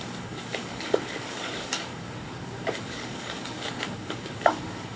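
A spoon stirring slime in a bowl as the slime is being activated, giving irregular soft clicks and taps against the bowl, a few with a short ring.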